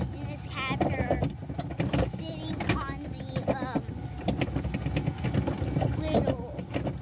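Plastic barrel cars of a towed barrel train rumbling and rattling as they roll over a bumpy dirt track, with knocks and clatters throughout. Bits of voices come through the noise.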